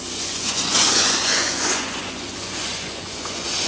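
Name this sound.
skis on snow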